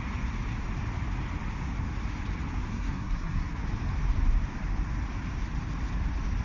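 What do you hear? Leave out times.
Steady outdoor background noise: a low, fluctuating rumble under an even hiss, of the kind made by wind on the microphone and road traffic.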